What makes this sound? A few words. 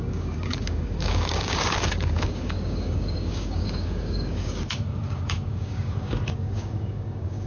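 plastic bag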